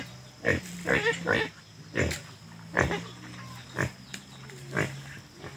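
Short, low animal grunts, repeated irregularly about once or twice a second, over a steady low hum.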